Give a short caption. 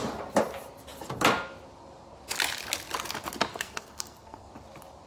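Clear plastic packaging bag crinkling and rustling as it is handled, in long bursts with short pauses, mixed with scattered clicks and knocks.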